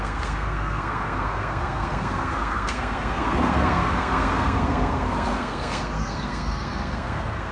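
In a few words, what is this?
ambient noise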